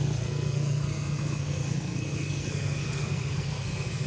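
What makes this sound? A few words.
engine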